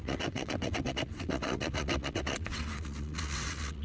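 A coin scratching the latex coating off a scratch-off lottery ticket in quick repeated strokes, which stop about three seconds in.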